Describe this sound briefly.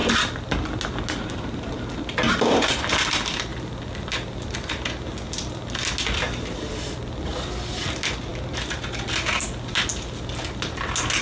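Irregular clicks, taps and crackles of clear transfer tape being peeled off a vinyl stencil on a wooden board, as fingers press the vinyl down.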